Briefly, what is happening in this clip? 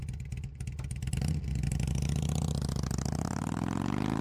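Motorcycle engine running with a steady pulse.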